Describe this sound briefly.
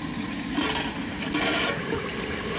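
Cooking over a wood fire: a steady rushing hiss with a few sharp pops.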